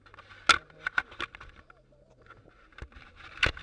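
Handling noise on a body-mounted action camera: rubbing, with several sharp knocks on the housing or mount, the loudest under a second in and again near the end.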